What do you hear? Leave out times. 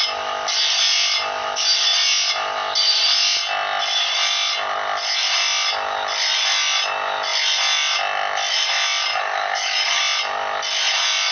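Electric motor-driven abrasive disc grinding the teeth of a sawmill band saw blade one after another.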